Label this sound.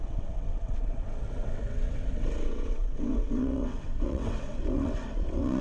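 dirt bike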